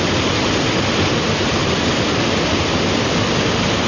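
Creek water rushing and splashing over boulders in a small cascade: a loud, steady rush of white water.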